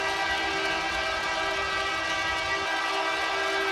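A steady, unbroken horn blast with several tones sounding together at an even loudness.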